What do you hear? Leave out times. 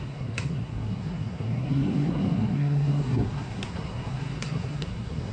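Catamaran's diesel engines running at low throttle while manoeuvring, a steady low hum.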